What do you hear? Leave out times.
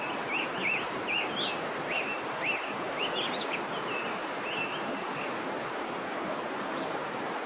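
Steady rush of a waterfall.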